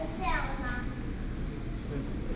Jing'an Station, New taipei City - Soundwalk
from Hall MRT to MRT platform, Waiting for the train, Sony PCM D50 + Soundman OKM II
板橋區 (Banqiao), 新北市 (New Taipei City), 中華民國